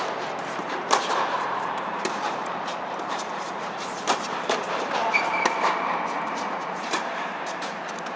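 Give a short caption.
Tennis balls struck by rackets.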